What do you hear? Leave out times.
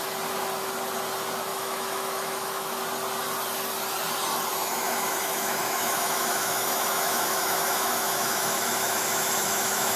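Small CNC mill's high-speed spindle running steadily as an end mill cuts a clear plastic block for a hall-effect home switch housing, giving a steady whine with rushing air noise.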